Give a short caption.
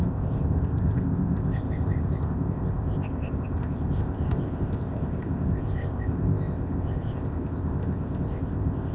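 Mute swan cygnets giving a few short, faint, high peeps, in small runs of two to four, over a steady low background rumble.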